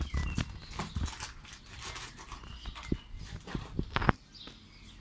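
Handling noise as a camera is moved and set in place: irregular knocks, clicks and rubbing, with the loudest knock about four seconds in.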